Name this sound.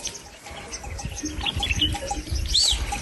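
bird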